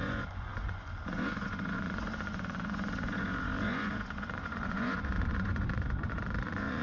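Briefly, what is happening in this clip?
Kawasaki KDX220 two-stroke dirt bike engine running under load, its pitch rising and falling again and again as the throttle is worked.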